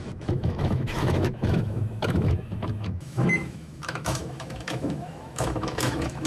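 VHS video cassette recorder's tape mechanism clicking and clunking as a cassette moves in its front loading slot, with a short beep about three and a half seconds in.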